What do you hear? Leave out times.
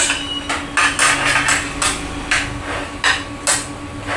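Spoons and forks clicking and tapping against bowls and plates during a meal: irregular light clinks.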